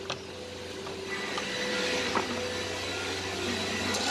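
Electric sliding compound miter saw running as it crosscuts a wooden furring strip, a steady motor sound that builds over the first second or so.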